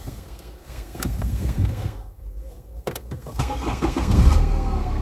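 A few sharp clicks, then a BMW car engine starts about four seconds in, flares briefly and settles into a steady idle.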